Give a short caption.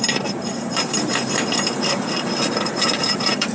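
Hammer chipping slag off a fresh weld bead on a steel plate: rapid metallic taps with a ringing note from the plate.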